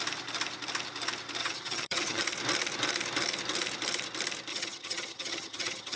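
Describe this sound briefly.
Sole-stitching machine sewing a leather midsole onto a boot: fast, even stitch strokes over the steady hum of its motor.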